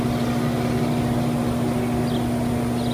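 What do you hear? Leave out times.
Steady low machine hum with a constant pitched drone and no change in speed, with a few faint, short high chirps in the background.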